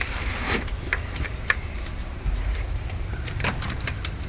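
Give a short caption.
A storm door being handled and opened.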